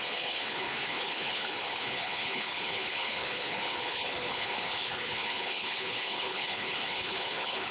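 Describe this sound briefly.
Horizontal band sawmill blade cutting through a large squared timber block: a steady, even sawing noise with faint steady tones underneath, unchanging throughout.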